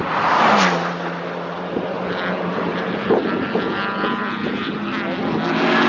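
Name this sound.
race car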